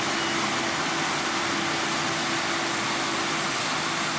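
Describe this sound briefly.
Claas Lexion 740TT tracked combine running steadily while harvesting soybeans: a constant engine hum under a broad rushing machine noise.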